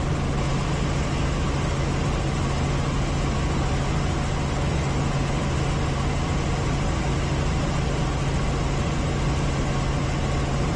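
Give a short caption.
Helicopter in flight, heard from on board: a loud, unchanging drone of engine and rotors with a steady low hum beneath.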